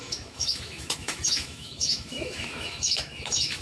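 Small birds chirping faintly, short high chirps scattered here and there, with a few light clicks among them.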